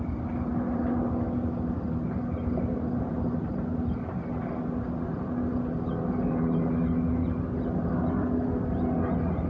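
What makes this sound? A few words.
siren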